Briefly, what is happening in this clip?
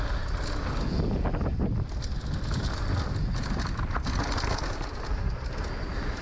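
Wind buffeting the microphone of a rider's camera, mixed with mountain-bike tyres rolling and skidding over damp packed dirt at speed. Scattered clicks and knocks come from the bike over the bumps.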